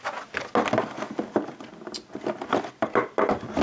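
Hands handling a cardboard board-game box and its paper contents: a run of short taps and knocks with light rustling of cardboard and paper.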